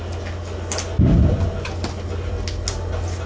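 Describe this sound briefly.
Scattered light clicks and taps, like a computer keyboard and mouse in use.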